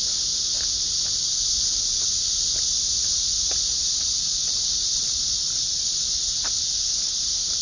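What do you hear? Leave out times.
Steady, high-pitched chorus of insects that never lets up, over a low rumble.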